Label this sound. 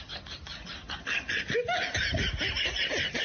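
laughter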